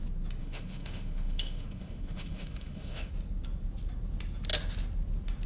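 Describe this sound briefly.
Quill pen scratching on paper in many short strokes, over a low steady hum.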